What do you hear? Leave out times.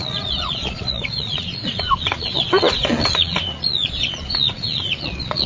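Young chicks peeping without pause, many short high falling cheeps, with hens clucking now and then.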